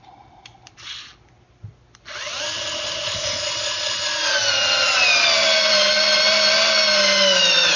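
WORX WX240 4V cordless screwdriver driving a two-inch screw into a wooden 2x4 with no pilot hole: a steady motor whine starts a little over one and a half seconds in, then slowly drops in pitch and grows louder. Before it there are a few faint handling sounds as the screw is set on the bit.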